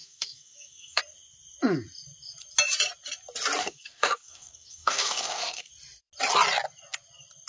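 Steel spoon stirring curd into a clay pot of rambutan pachadi, with sharp clinks against the pot and several longer scraping swishes. A brief falling tone sounds about one and a half seconds in.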